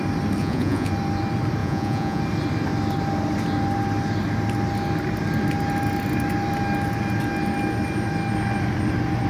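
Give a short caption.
Electric ducted fan jets of a radio-controlled Airbus A330 model airliner in flight: a steady high whine over a rushing noise.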